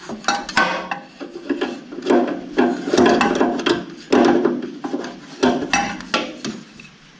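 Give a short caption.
Hand tools working a hydraulic fitting on an excavator: irregular metal clinks and knocks with bursts of scraping and rubbing, as the taped fitting is threaded back in and tightened.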